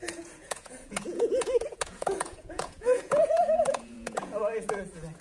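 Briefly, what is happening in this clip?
Several young men's voices laughing and calling out, with sharp hand claps scattered among them.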